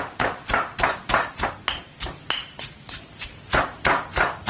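Stone pestle pounding chilies and garlic in a heavy stone mortar: a steady run of knocks, about three a second.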